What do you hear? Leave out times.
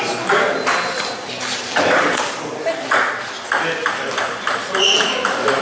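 Table tennis ball struck back and forth with paddles and bouncing on the table in rallies, a run of sharp, high ticks and pings, with voices murmuring in the background.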